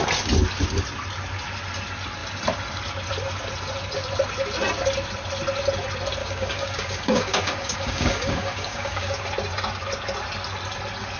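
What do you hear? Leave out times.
A pot of miso soup simmering on a gas stove: a steady bubbling, broken by a few clinks and knocks of utensils against the pot.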